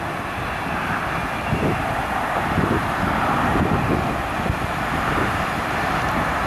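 Approaching passenger train hauled by Class 67 diesel-electric locomotive 67003: a steady low rumble that grows slightly louder, with a few dull thumps in the middle.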